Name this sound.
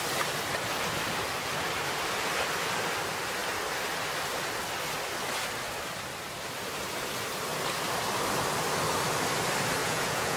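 sea waves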